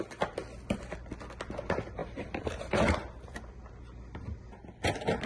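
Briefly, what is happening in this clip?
Cardboard and clear plastic toy packaging being pulled apart and handled.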